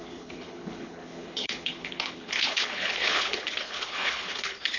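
Crinkling of a snack bag and dry rustling and clicking as sliced almonds are tipped onto rolled oats in a glass mixing bowl, starting a couple of seconds in, after a child's hand stirs through the oats. A steady low hum sits under the first half.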